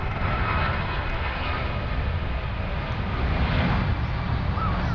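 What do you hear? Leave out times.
Boeing 767-200 freighter's twin turbofan engines at takeoff power: a loud, deep, steady rumble with several high whining tones held over it, as the jet rolls down the runway and climbs out.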